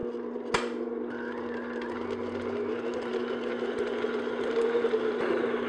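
Stand mixer motor running steadily, its paddle attachment beating butter in a glass bowl until creamy. There is one sharp click about a second in.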